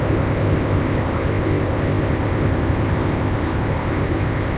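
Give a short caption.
Steady mechanical hum with a constant low drone, like a room fan or air cooler running.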